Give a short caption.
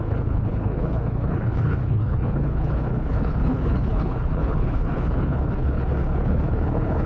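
Motor scooter engine running under way, with a steady rush of wind on the microphone.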